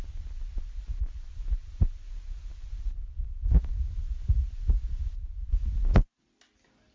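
Muffled low rumble with scattered thumps from a handheld phone microphone being jostled by movement close to it. It cuts off abruptly about six seconds in.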